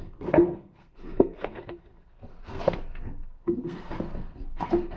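Irregular metallic clicks, knocks and scraping of a grease gun's coupler being worked onto a grease nipple on a flail mulcher, with a quieter gap about a second in.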